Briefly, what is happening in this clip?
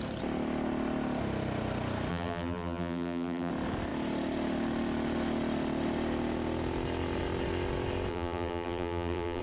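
Small single-cylinder minibike engines running under way, their pitch rising and falling again and again as the throttle is opened and eased off.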